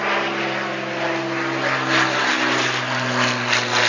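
A loud, steady engine drone with a low hum and its overtones, dipping slightly in pitch a little past halfway.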